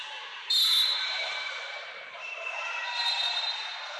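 A sharp, loud smack of a volleyball being struck, less than a second in, over a steady din of voices in a large gym.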